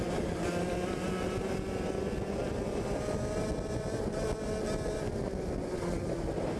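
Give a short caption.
Two-stroke racing kart engine heard onboard, its pitch falling and rising several times as the kart slows for corners and accelerates out.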